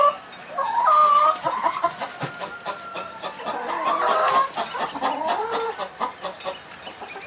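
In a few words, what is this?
chicken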